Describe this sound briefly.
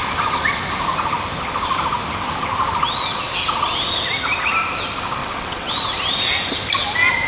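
Forest birds calling: many short chirping calls overlapping one another throughout.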